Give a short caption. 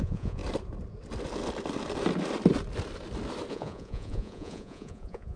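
Irregular rustling and knocking handling noise from fabric and movement against a body-worn camera.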